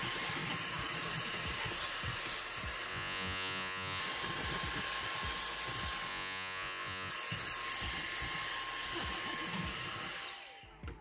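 Dyson cordless handheld vacuum running at a steady high whine with rushing air as its crevice nozzle sucks dust from the pleats of a reusable cotton panel air filter. It is switched off about ten and a half seconds in and winds down.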